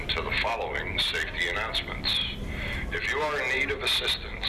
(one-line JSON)
{"title": "Upper Bay - Safety Announcement, Staten Island Ferry", "date": "2018-06-03 10:33:00", "description": "Staten Island Ferry safety announcement.", "latitude": "40.70", "longitude": "-74.02", "timezone": "America/New_York"}